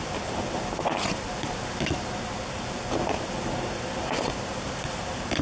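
2010 Topps Series 2 baseball cards being flipped one at a time from the front of a hand-held stack to the back. Each card gives a short snap of card stock, about once a second.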